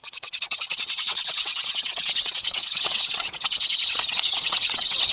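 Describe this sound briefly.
Juvenile black storks begging for food from a parent at the nest: a continuous high, hissing begging chorus mixed with wing-flapping.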